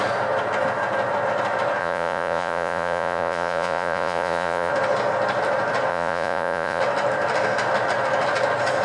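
Metal lathe switched on about a third of half a second in, then running steadily with a gear whine and fine irregular ticking as a hand-repaired tap, lubricated with oil, is run slowly into the spinning workpiece to cut a thread.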